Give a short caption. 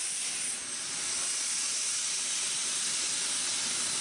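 Steam locomotive hissing steam steadily as it moves slowly into the engine house.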